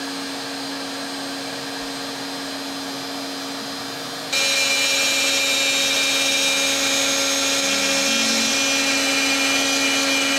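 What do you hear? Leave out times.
X-Carve CNC router spindle running with a steady hum.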